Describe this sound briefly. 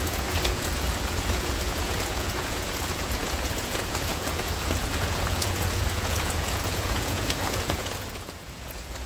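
Steady rain shower, an even hiss of pattering drops.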